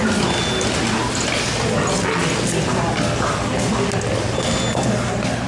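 An American Staffordshire Terrier's claws clicking on a concrete floor as it walks on a leash, over indistinct background talk.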